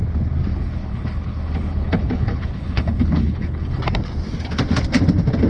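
A boat's engine running steadily with a low hum. Sharp clicks and knocks come in from about one and a half seconds in and grow more frequent near the end.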